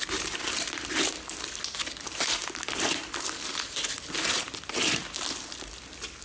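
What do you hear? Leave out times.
A large ball of slime studded with small beads and glitter being squeezed, stretched and folded by hand.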